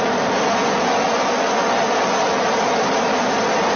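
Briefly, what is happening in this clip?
Steady, unchanging engine drone of an aircraft, with no breaks or changes in level.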